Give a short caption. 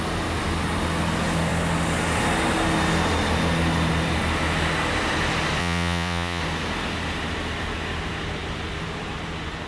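Diesel multiple unit's engines running.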